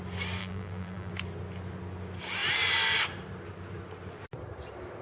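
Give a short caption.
Bosch 12-volt cordless drill/driver run briefly with no load.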